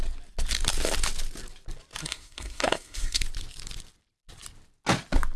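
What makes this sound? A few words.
plastic wrapper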